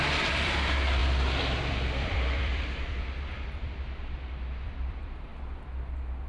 新生公園, Taipei EXPO Park - Sitting in the park
in the Park, Environmental sounds, Birds singing, Traffic Sound, Aircraft flying through, Tourist, Clammy cloudy, Binaural recordings, Zoom H4n+ Soundman OKM II
Taipei City, Taiwan, 10 February 2014